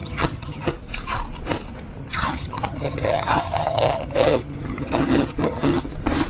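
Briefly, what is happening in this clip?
Close-miked crunching and chewing of yellow foam ice: a dense, uneven run of short crisp crunches as the frozen foam balls break up in the mouth.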